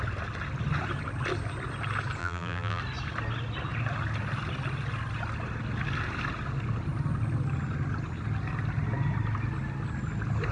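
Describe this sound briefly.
Shallow river flowing over stones, with water splashing and pouring as it is scooped by hand.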